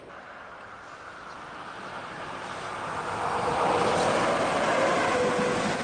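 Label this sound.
freight train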